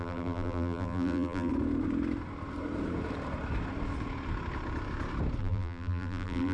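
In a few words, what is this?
dirt bike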